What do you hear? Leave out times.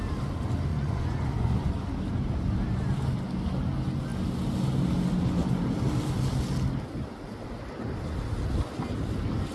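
Outboard-powered center-console motorboats running fast through the inlet: a steady low engine drone over the rush of hull and wake on the water, with wind on the microphone.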